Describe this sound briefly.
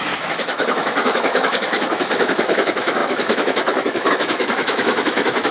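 OO gauge Robinson A5 4-6-2 tank locomotive model.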